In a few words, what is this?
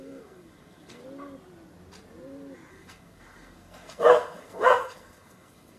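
pigeon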